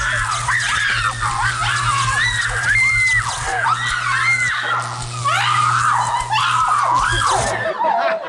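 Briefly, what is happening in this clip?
A steady electric buzz, a comic electrocution effect from a plugged-in appliance, with a woman shrieking and wailing over it in rising and falling cries.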